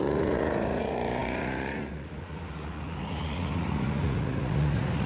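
A Ford Mustang's engine accelerating past with its note rising in pitch, fading about one and a half seconds in. A second car's engine then comes up with a steady low note that grows louder toward the end.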